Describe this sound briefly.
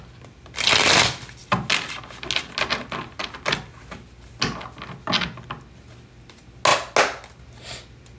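A tarot deck being shuffled by hand: irregular bursts of cards flicking and snapping against each other, with sharp taps in between.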